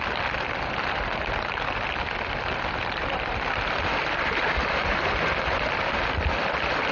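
Steady hiss of rain and moving floodwater, a little louder about halfway through, with two brief low thumps near the end.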